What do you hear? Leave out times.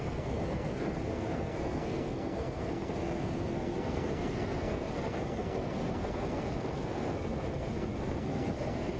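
Short-track race car engine running hard at racing speed, heard from inside the car: a loud, steady drone whose pitch rises and falls only slightly.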